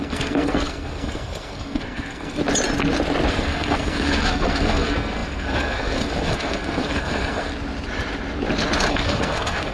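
Mountain bike rattling over a bumpy dirt singletrack, tyres running over dirt and leaf litter, with sharper knocks about half a second in, around two and a half seconds in and again around eight and a half seconds in as it hits bumps, over a continuous low rumble.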